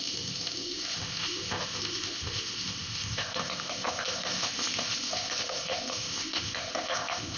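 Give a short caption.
Chopped onion sizzling in hot oil in a stainless steel wok, stirred with a wooden spoon.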